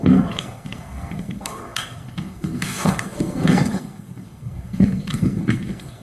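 Scattered small clicks and taps with light rustling as a length of insulated copper wire is fitted onto the brass screw terminals of a switch and socket on an extension board.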